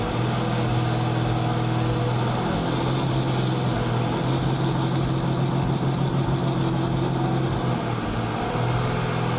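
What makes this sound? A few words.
tractor engine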